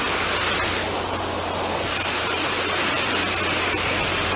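Fast river water rushing and churning over rapids, a steady, even noise.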